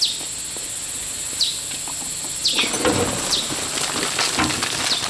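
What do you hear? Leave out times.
Steady high insect chirring with scattered knocks and clicks of handwork.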